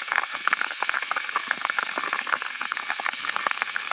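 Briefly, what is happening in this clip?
Rain falling on a creek and the leaves around it, a steady hiss with scattered drops ticking.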